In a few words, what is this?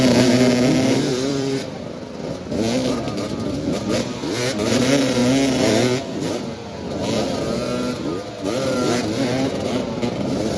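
motorcycle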